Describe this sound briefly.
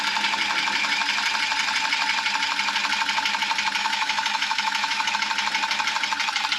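Milwaukee cordless copper tubing cutter whirring as it spins around and cuts through a copper refrigerant line.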